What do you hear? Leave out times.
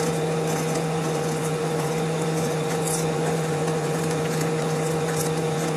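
A steady, faint electrical hum, with faint scattered scratches and ticks of a fountain pen nib dragging across paper as it writes.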